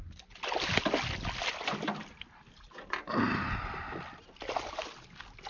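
Irregular splashing and sloshing of water in two main bursts as a hooked peacock bass (tucunaré paca) thrashes at the surface and is lifted out beside an aluminium boat.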